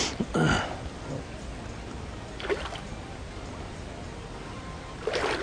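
A person sniffing twice in quick succession close to the microphone, from a head cold. Two fainter short rushes of breath or noise follow, about two and a half and five seconds in.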